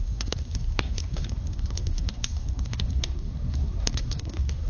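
Wood fire crackling, with many sharp, irregular pops and snaps several times a second over a low steady rumble.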